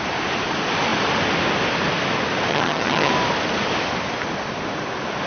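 Sea waves breaking and washing up against a sloping stone seawall: a steady surf wash and hiss.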